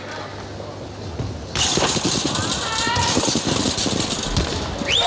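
Arena crowd breaking into cheering and applause suddenly about two seconds in, with a high whistle and sustained shouts near the end.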